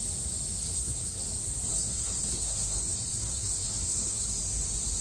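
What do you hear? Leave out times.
Cicadas singing in a steady chorus over a low background rumble.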